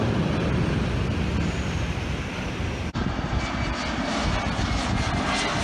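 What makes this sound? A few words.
airplane engine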